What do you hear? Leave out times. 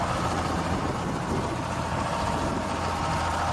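Large John Deere tractor's diesel engine running steadily as the tractor drives and turns.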